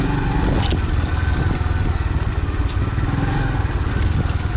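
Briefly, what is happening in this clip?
Motorcycle engine running as the bike is ridden over a rough dirt track.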